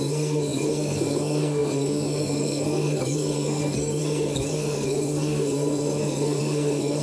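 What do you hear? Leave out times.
A small electric motor, such as a power tool's, running steadily with an even hum.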